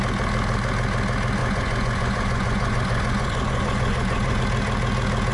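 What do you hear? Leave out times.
Transplanted Cummins V6 diesel in an International Harvester tractor running just after a crash (push) start.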